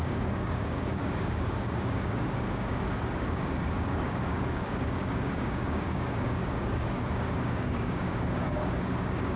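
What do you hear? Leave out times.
Steady hum of a desktop PC's cooling fans running just after power-on, while the machine waits at a dark screen on its first start with a new CPU fitted.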